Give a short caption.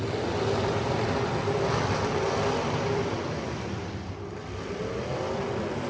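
Demolition derby cars' engines running hard, several at once, revving up and dropping back again and again so their pitch keeps rising and falling.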